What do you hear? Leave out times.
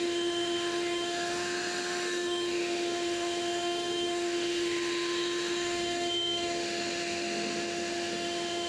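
Small bagless vacuum cleaner running steadily, its motor giving a constant whine that wavers slightly now and then.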